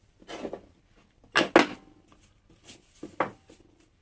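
Wooden pieces (halves of an ash log and a flat wooden insert) being handled and set down on a saw table: a handful of separate knocks and clunks, the loudest two close together about one and a half seconds in.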